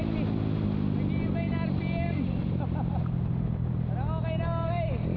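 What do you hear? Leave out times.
A big-valve motorcycle engine pulling hard under full throttle.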